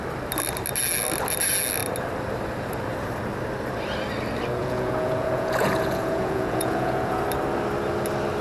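Spinning reel being cranked to retrieve line, its gears whirring, loudest from about a half to two seconds in.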